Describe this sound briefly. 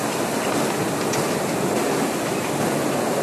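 Miniature-railway train cars rolling along one-foot-gauge track: a steady rumble of wheels on rail with irregular sharp clicks as the wheels pass over rail joints.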